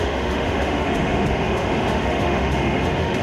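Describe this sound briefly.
A ScotRail electric multiple unit moving along the platform: a steady rumble of wheels and running gear as the coaches go by.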